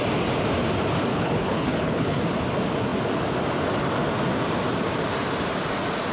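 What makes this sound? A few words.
ocean surf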